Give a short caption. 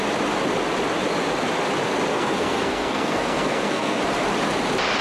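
River water rushing steadily, a loud even noise.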